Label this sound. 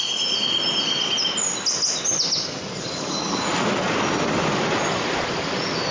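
birds and surf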